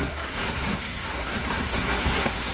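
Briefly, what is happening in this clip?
Fire hose stream spraying: a steady hiss and crackle over a low rumble.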